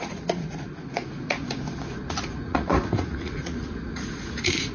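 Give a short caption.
Clear plastic salad container being handled and opened: a scatter of sharp plastic clicks and snaps.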